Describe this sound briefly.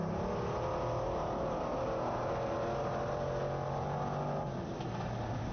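Dirt-track limited modified race car's engine running hard at race pace, heard from inside the car.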